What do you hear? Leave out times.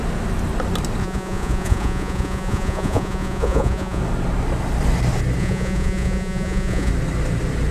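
Steady low background rumble, with a few faint short clicks of a hand tool on a battery's negative cable terminal.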